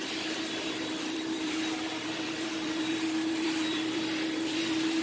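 Portable carpet extractor running: a steady motor hum under the hiss of the cleaning wand spraying at about 300 PSI and sucking water back out of the carpet. The hiss grows louder in two stretches, near the start and near the end.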